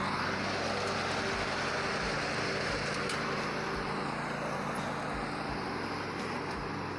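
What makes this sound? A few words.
lawn mower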